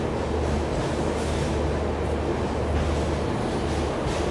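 Railway train running on the track: a steady rumble with a constant low hum underneath.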